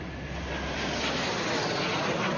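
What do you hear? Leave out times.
A formation of jet fighters passing overhead.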